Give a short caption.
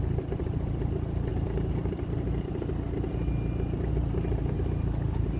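Small motorbike engine running steadily at low speed while ridden, with rumbling road and wind noise.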